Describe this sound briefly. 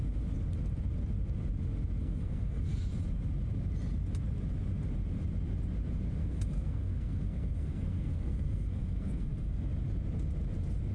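Steady low cabin rumble inside an Airbus A320 on approach, from the engines and the airflow over the wing with its flaps extended. A faint steady hum and a few light clicks sit on top.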